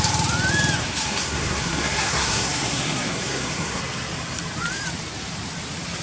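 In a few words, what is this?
engine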